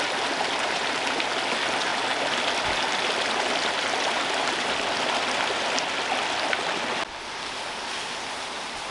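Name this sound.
stream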